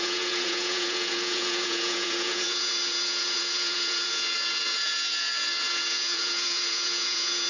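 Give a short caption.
Small benchtop milling machine running steadily at speed.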